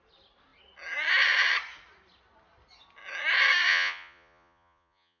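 Macaw giving two loud, harsh squawks, each about a second long and about two seconds apart.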